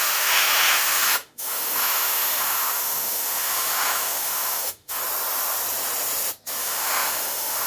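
Airbrush spraying heavily thinned acrylic paint: a steady hiss of air that stops abruptly for a moment four times as the trigger is let off and pressed again.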